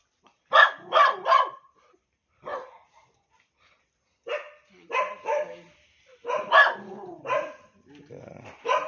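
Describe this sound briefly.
Dogs barking in short runs of two or three barks with pauses between.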